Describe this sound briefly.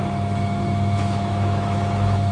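Steady low electrical hum with a constant higher tone, as from an appliance or fan running, with a few faint soft clicks.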